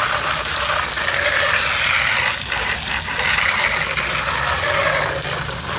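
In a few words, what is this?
hose spray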